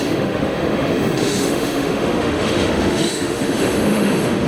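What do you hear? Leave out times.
Freight cars of a passing mixed freight train rolling by at speed, a steady noise of steel wheels running on the rails.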